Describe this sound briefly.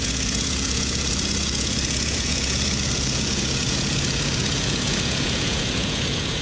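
Radial engine of an open-cockpit biplane running steadily in flight, with loud wind rush over the cockpit.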